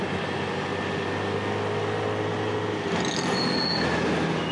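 Motor scooter engine running steadily under road and wind noise while riding in traffic. About three seconds in a louder rush of traffic swells up for a second, with a brief high squeal.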